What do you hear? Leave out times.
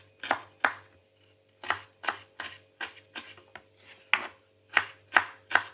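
Kitchen knife chopping garlic cloves on a wooden cutting board.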